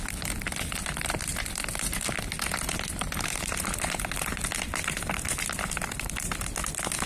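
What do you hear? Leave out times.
Bonfire of old scrap wooden boards burning, the wood giving a dense, steady crackle of many small rapid pops.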